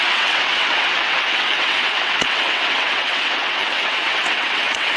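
The Wallowa River rushing over a shallow cobble bed: a steady hiss of running water, with a faint click about halfway through.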